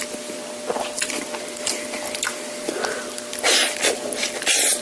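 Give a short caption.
Close-miked chewing with irregular loud crunches, typical of biting into and chewing tortilla chips, over a faint steady hum.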